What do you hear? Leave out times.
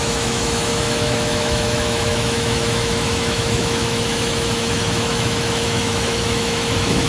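Steady mechanical drone of machinery running in a machine shop, carrying two steady hum tones.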